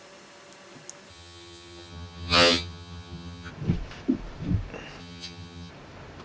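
A man tasting a mouthful of sauce: a few faint mouth clicks, then one sharp, loud breath through the nose, like a snort, about two seconds in, followed by soft lip and mouth sounds.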